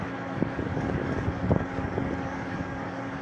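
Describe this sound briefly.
A riverboat's engine running with a steady hum, while gusts of wind buffet the microphone in irregular thumps.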